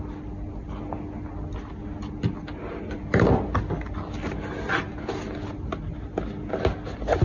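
Small embroidery scissors snipping binding thread once at the start, then paper and book handling on a cutting mat: a knock about three seconds in and a few light taps and rustles as the hardcover journal is closed and turned.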